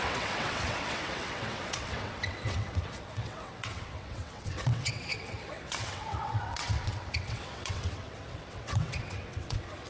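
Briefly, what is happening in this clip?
Badminton rally in an indoor arena.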